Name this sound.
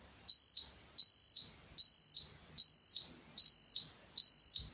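fault buzzer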